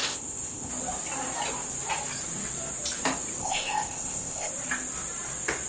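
Steady high-pitched cricket trilling, with scattered soft clicks and smacks of someone eating soup and swallow by hand.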